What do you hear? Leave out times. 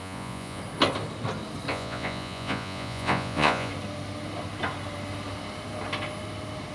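Excavator and dump-truck diesel engines running steadily.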